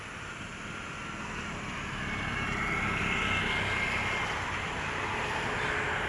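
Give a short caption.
A motor vehicle passing by.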